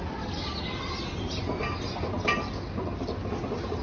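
Dogs eating from stainless steel bowls on a tiled floor, with one sharp metallic clink about two and a half seconds in, and birds chirping in the background throughout.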